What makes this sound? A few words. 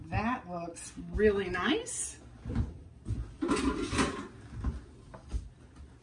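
canning jar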